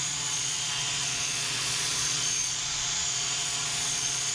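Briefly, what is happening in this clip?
Handheld electric angle grinder running at steady speed while it grinds metal off a small pulley part, with a constant motor whine under the rasp of the disc on the metal.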